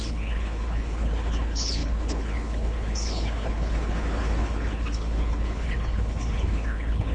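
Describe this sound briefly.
African elephant wading through a shallow muddy waterhole, the water sloshing and splashing around its legs, over a steady low rumble.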